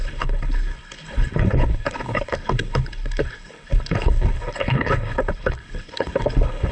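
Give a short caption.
Underwater ambience around a seabed camera: irregular knocks, crackles and low rumbles of moving water.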